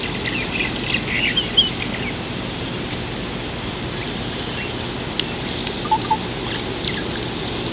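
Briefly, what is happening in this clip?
Small birds chirping in scattered short calls over a steady low outdoor background hiss.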